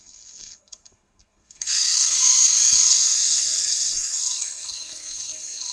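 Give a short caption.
Lego Mindstorms NXT servo motor driving the gun's gear train, a whirring with ratcheting clicks.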